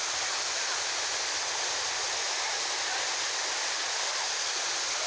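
Waterfall pouring onto rocks and into a pool: a steady, loud rush of falling water.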